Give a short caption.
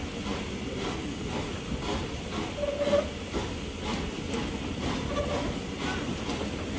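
Steam-hauled passenger train running along the line, heard from a carriage: a steady low rumble of the carriages' wheels on the track, with some clickety-clack.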